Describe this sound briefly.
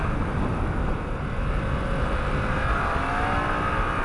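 Yamaha MT-07's 689 cc parallel-twin engine running under way, its revs climbing and dropping several times as the rider opens and closes the throttle, over a steady low rumble.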